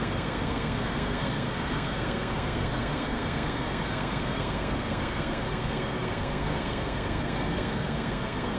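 A steady, even rushing noise with a low rumble underneath, unchanging throughout, with no distinct events.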